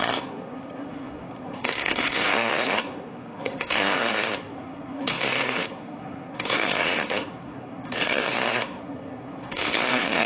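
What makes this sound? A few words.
welder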